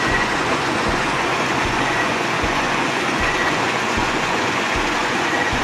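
Water rushing and churning steadily as a small stream cascade pours into a rocky pool.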